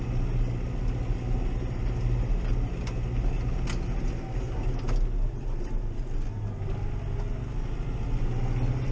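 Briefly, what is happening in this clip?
Massey Ferguson 5440 tractor's diesel engine running steadily as it drives, heard from inside the cab, with a few sharp ticks from the cab.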